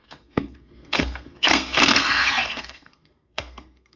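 Cordless Milwaukee Fuel brushless ratchet undoing a connecting rod cap bolt. A few light clicks come first, then a short spurt about a second in. The motor then runs for about a second and a half, its whine falling as it slows.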